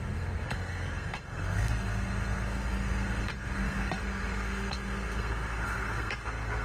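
A heavy butcher's cleaver chopping mutton on a wooden log block: about seven sharp, separate knocks at irregular intervals, over a steady low hum.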